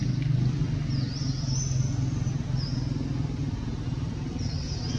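A steady low motor hum, like a vehicle engine running, with repeated short, high, swooping chirps over it.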